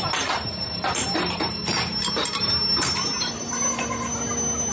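Hand work on a sand-casting mould: a quick run of sharp taps and knocks as a bag of parting powder is patted over the metal pattern plate in a steel moulding flask, then softer sounds of moulding sand being heaped into the flask from about three seconds in, over a steady background hum.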